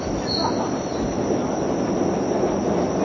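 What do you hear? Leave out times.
Outdoor ambience: a steady high-pitched tone like an insect trill over a low rumble, with a few faint short high chirps now and then.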